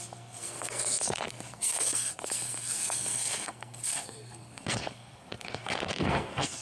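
Handling noise: irregular rustling, rubbing and sharp knocks as paper cutouts and the phone are moved about, busiest in the second half.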